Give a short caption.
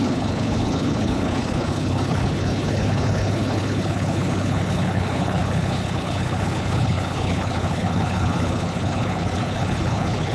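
Older motorbike's engine running steadily at low speed, heard close up from the bike itself while it rides.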